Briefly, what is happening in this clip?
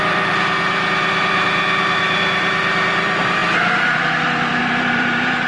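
Bucket truck's PTO-driven hydraulic system working the outriggers: a steady hydraulic whine over the running engine.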